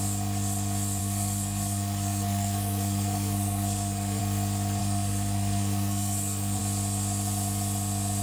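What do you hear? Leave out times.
Hot air gun running steadily at up to 500 degrees, heating a CPU heat spreader to melt the solder under the die: an even blower hum with a hiss of rushing air.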